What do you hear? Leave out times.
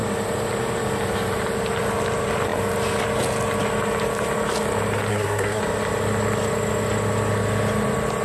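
A heavy truck's engine running steadily at low revs as the rig with its fifth-wheel trailer and tote dolly backs slowly over gravel.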